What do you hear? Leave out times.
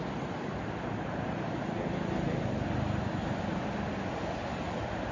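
Steady highway traffic noise from cars and heavy cargo trucks streaming past on a multi-lane toll road: engine and tyre noise blending into a continuous wash with gentle swells and no single event standing out.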